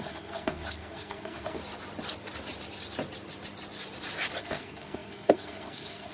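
Paintbrush bristles stroking paint onto a window sill, a soft scratching rub repeated stroke after stroke, with one sharp tap near the end.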